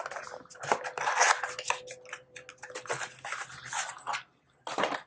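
Paperboard perfume box handled and opened by hand: cardboard rubbing and scraping with many small clicks as the bottle is worked out of it, and a short sharper sound about four and a half seconds in.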